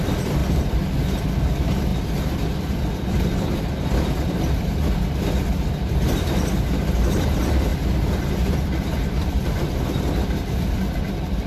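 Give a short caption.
City bus driving, its engine and tyre noise heard from the driver's cab as a steady low rumble.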